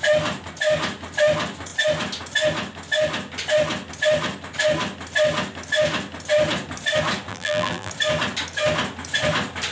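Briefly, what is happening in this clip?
Insaf Engineering Works (Daska) horizontal single-cylinder diesel engine running steadily.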